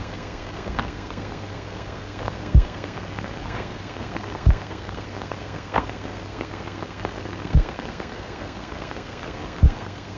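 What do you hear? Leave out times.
Hiss and a steady low hum from an old film soundtrack.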